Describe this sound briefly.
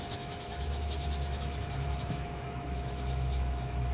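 Colored pencil shading on paper.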